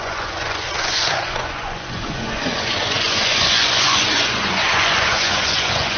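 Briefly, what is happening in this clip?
Roco HO-scale ICE model train running fast along the track, heard through a small camera riding on its roof: a loud rushing noise of wheels and motor that swells and eases several times.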